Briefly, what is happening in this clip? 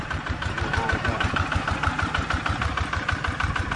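Small single-cylinder diesel engine on a homemade mini tractor chugging steadily with an even, rapid beat, working under load as the tractor pulls a disc plough through the soil.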